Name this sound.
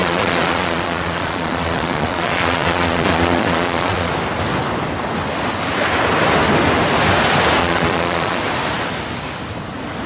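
waves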